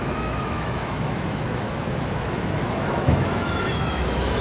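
City street ambience: steady traffic noise with faint voices of passers-by, and a short thump a little over three seconds in.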